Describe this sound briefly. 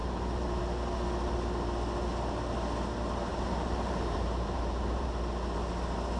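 Cessna 152's four-cylinder Lycoming O-235 engine and propeller droning steadily in flight, heard inside the cockpit with a strong low hum.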